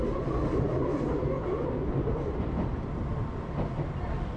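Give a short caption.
Hakone Tozan Railway electric train running, heard from inside the carriage: a steady rumble of wheels on rails with some clickety-clack. A few short steady hums come and go along the way.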